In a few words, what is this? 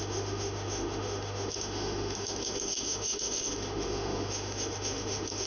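pencil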